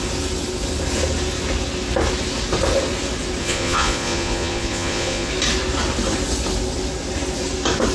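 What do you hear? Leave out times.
Diced vegetables and butter sizzling faintly in a pot as they are stirred with a spoon, the spoon knocking sharply against the pot several times.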